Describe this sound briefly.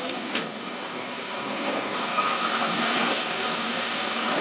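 Hakki Pilke Expert 37 firewood processor running, with a steady machine hum under it. Its saw cuts through logs in repeated spells of louder hiss, and split pieces knock and clatter as they drop out of the chute.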